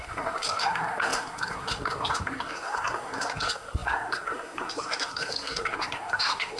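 Metal spoon stirring a wet mixture of grated bottle gourd in an aluminium kadhai: soft squelching and slopping with irregular light clicks and scrapes of metal against the pan. The mixture is cooking down and thickening.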